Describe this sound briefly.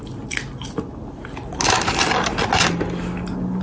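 Close-up eating sounds: a person chewing and biting food, with scattered crunches and small mouth clicks.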